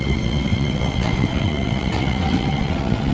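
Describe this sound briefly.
Keisei 3000-series electric train pulling out and gathering speed, growing louder throughout.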